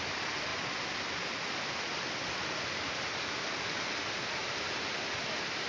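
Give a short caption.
Steady rush of a tall waterfall pouring onto rocks and into the stream below.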